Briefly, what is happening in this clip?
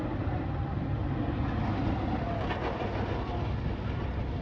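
Wooden roller coaster train rumbling along its wooden track.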